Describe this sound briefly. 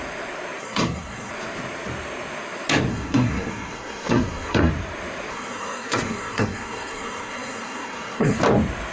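Hammer nailing wooden wall boards onto a timber frame: about fifteen sharp blows at uneven intervals.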